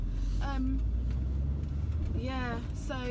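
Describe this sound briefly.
Steady low rumble of a car's engine and tyres heard from inside the cabin while driving.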